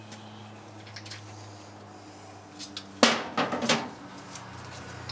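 Needle-nose pliers and small broken pieces of hard plastic Duplo set down on a steel tool chest top: one sharp clack about three seconds in, then a few lighter clicks, over a steady low hum.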